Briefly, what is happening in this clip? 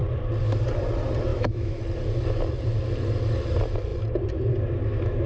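Steady wind rumble and tyre noise on a bicycle-mounted action camera as the road bike rolls along a smooth paved path.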